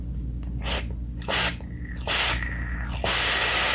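Three short breaths, then a steady hiss of a long draw on a box-mod vape, starting about three seconds in and lasting about a second and a half.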